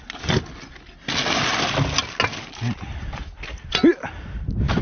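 Empty drink cans and small scrap clattering and clinking against the metal of a pickup truck bed as they are scooped out by hand and tossed, a string of sharp knocks with a stretch of rough rustling noise about one and a half seconds in.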